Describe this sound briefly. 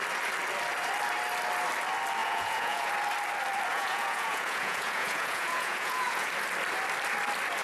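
Theatre audience applauding steadily, with scattered voices calling out over the clapping.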